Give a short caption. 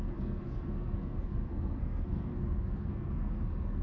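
Steady low vehicle engine and road rumble, unchanging in level.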